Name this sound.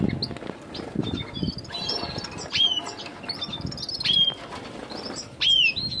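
finches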